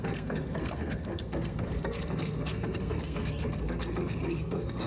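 An engine running steadily, with a dense, fast rattle over a constant low rumble.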